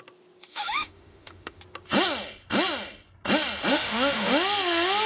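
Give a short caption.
Die grinder with a blue abrasive disc scuffing base-gasket residue off the aluminium cylinder mating surface of a Kawasaki KLX140 crankcase. It gives about five short bursts, each whining up in pitch.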